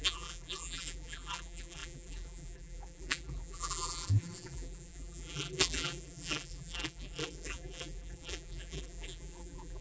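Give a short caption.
Close-up chewing and crunching of mouthfuls of powdery freezer frost, in irregular crisp crackles, with a few louder bites mixed in.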